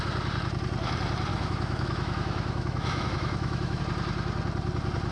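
Honda Shadow 750's V-twin engine running steadily at low revs as the motorcycle rolls along at walking pace.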